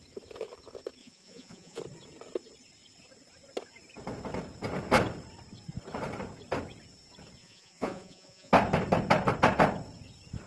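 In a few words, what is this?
metal roof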